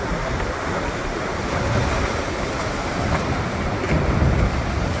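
Rough, choppy surf breaking against granite rocks, with strong wind buffeting the microphone as a low rumble. The wash swells a little about one and a half seconds in and again near the end.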